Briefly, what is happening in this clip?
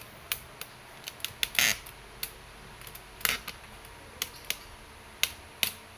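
Scattered light clicks and knocks of handling, as a tripod-mounted chronograph is set up for a velocity test.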